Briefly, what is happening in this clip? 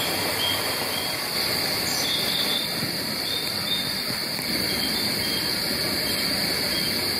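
Autumn forest ambience: crickets keep up a steady high drone.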